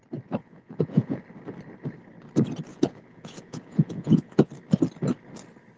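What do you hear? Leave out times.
Noise aboard a fishing boat under way at sea.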